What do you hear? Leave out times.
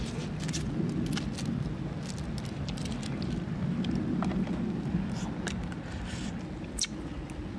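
Eating river snails with chopsticks: a string of short, sharp clicks and crackles as shells tap the chopsticks and are sucked and bitten open.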